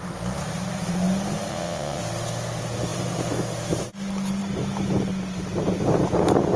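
Jeep Wrangler engine running steadily at low revs while crawling over slickrock. In the second half, wind gusts buffet the microphone.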